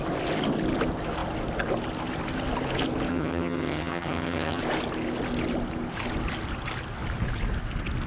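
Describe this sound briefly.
Kayak hull cutting through choppy lake water: steady sloshing with frequent sharp splashes and slaps of wave chop against the bow, under gusts of wind on the microphone. A faint steady hum runs low underneath.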